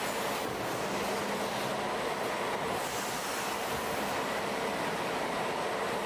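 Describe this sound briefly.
Packaging-line machinery running: conveyors and case-packing machines making a steady, loud rattling din.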